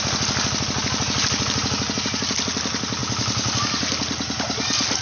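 A small engine running steadily at idle, with a fast, even chugging beat.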